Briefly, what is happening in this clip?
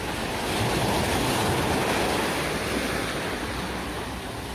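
Small sea waves breaking and washing up a pebble beach.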